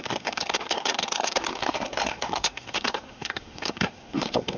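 Quick, irregular metallic clicks and rattles as the retaining bolt of a washing machine drum's shock absorber is worked loose with a hand tool.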